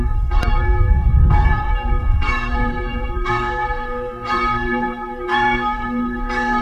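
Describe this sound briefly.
A single church-tower bell tolling, struck at a steady, even pace and ringing on between strokes, calling people to the service. A low rumble rises and falls under it.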